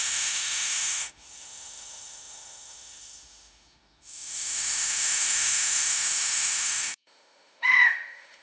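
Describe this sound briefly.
Indian cobra hissing: two long, loud hisses with a softer hiss between them.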